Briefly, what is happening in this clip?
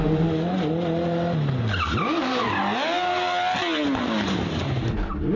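Hayabusa motorcycle inline-four engine in a Japanese mini truck, revving high and dropping repeatedly as the truck drifts, with tires squealing in the slides.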